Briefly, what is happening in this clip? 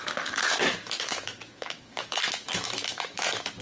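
Blind-box packaging opened by hand: a small cardboard box torn open and the foil pouch inside crinkling as it is handled. Quick, irregular crackles.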